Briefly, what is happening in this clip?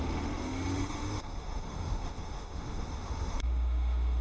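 The Vitacci Raven 250's 229cc air-cooled single-cylinder engine running as the bike is ridden along the road.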